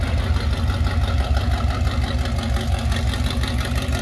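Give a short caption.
Engines of classic cars and pickup trucks rumbling at low speed as they pull away one after another.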